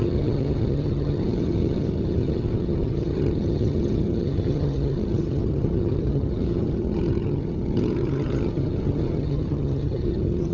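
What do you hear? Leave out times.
Pit bike's small single-cylinder engine running under throttle as the bike is ridden, its pitch rising and falling with the revs.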